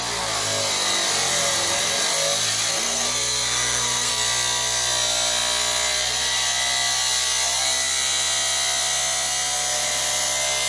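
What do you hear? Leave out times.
Porter-Cable cut-off saw cutting through metal tubing, a steady motor whine under a harsh grinding hiss, its pitch sagging and recovering several times as the blade bites.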